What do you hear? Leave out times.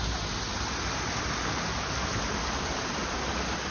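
Fountain jets of water splashing steadily into shallow stone pools, a constant hiss of falling water.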